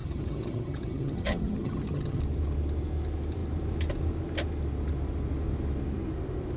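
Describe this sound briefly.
Car engine and road noise heard from inside the cabin through a dash camera's microphone.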